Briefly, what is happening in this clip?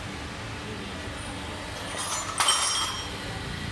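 Micromatic cylindrical grinder running with a steady mechanical hum and hiss.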